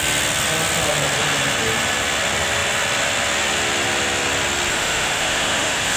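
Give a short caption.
A machine's motor whirring, loud and steady.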